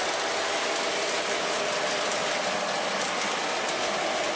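Lionel O-gauge model train running on three-rail track: aluminum passenger cars rolling past with a steady rumble of wheels on the rails and faint clicks.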